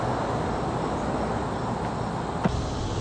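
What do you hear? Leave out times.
Outdoor ambience.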